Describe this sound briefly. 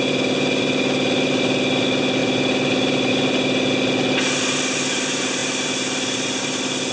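Eagle twin-tank wheelbarrow air compressor, electric motor and V-twin pump, running steadily just after being switched on, with air hissing out of an open valve.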